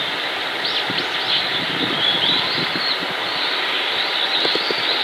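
Japanese pygmy woodpecker chiselling out its nest hole in a cherry trunk, faint irregular pecking taps on the wood, with small birds twittering high in the background.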